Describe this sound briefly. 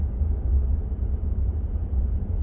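Road and tyre rumble inside the cabin of a Tesla Model 3 electric car moving at speed, with a few short thumps.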